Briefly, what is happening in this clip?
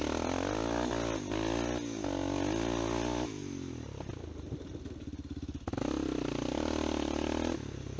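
Yamaha Warrior 350 ATV's single-cylinder four-stroke engine under way, revving up and backing off again and again as the throttle is worked, with a few sharp knocks from bumps.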